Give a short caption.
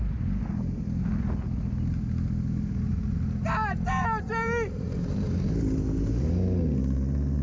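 Kawasaki ZX-14R's inline-four engine running at a steady, easy pace under the rider, with wind rush on the camera.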